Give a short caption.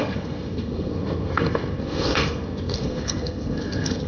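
A few faint, sharp clicks and taps of small craft pieces being handled.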